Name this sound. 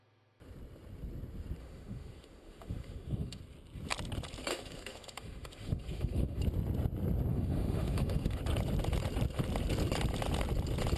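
mountain bike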